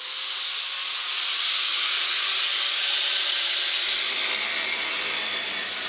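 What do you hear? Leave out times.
Angle grinder with a thin cutting disc slicing through car body sheet steel: a loud, steady cutting screech over the motor's whine.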